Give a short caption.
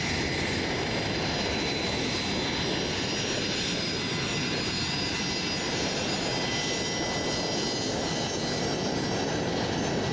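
Business jet's rear-mounted turbofan engines running at taxi power.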